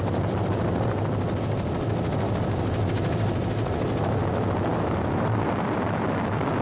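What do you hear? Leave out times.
Helicopter heard from aboard: the steady noise of its rotor and engine runs on without a break.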